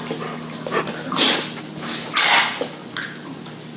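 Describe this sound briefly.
A dog hacking and dry heaving.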